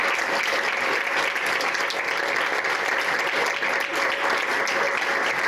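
A roomful of people applauding: steady, dense clapping.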